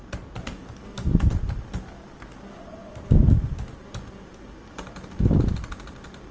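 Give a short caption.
Computer keyboard typing: scattered key clicks, some in quick runs.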